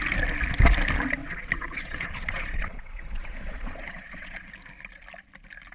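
Water sloshing and gurgling around an action camera held at the surface and dipped under water, with a sharp knock about half a second in; the sound fades away toward the end.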